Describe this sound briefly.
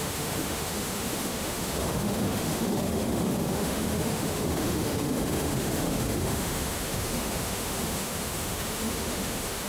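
Heavy rain falling steadily, with thunder.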